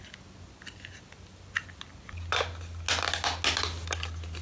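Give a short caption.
Hard plastic model-kit parts being handled and fitted together: scattered clicks and clacks.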